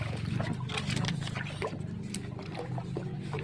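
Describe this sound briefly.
A thin stream of liquid trickles and splashes into a bucket of soapy mixture while a wooden paddle stirs it round, with small irregular splashes and a steady low hum underneath.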